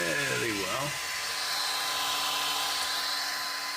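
3D printer's cooling fans running, a steady hiss with a faint steady hum. A short vocal sound falls in pitch in the first second.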